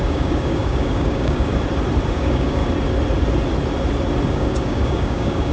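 Steady road and engine noise inside a moving car's cabin, a constant low rumble.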